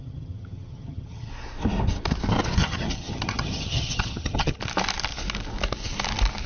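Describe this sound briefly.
Hand squeezing and crumbling hard blocks of dyed Z Athletic gym chalk coated in holi powder, giving dense crunching and crackling.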